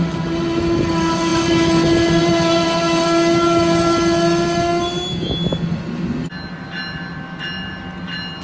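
Amtrak electric locomotive horn sounding one long chord of several notes over the noise of a passing train, ending about five seconds in. After that comes a quieter rolling train with a regular ticking of wheels over the rails, about two a second.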